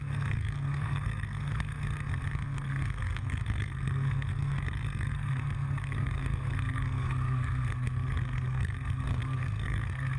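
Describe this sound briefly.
Yamaha FJR motorcycle's inline-four engine running at a steady cruise, with wind and road noise, heard from a GoPro on the front fairing. Over it runs a constant clicking from the loosely fixed camera mount.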